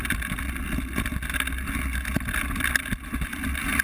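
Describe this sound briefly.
A mountain bike ridden fast down a dirt forest trail, heard from a camera mounted on the rider or bike: a steady rushing rumble of wind and tyres on dirt, with constant small knocks and rattles from the trail's bumps.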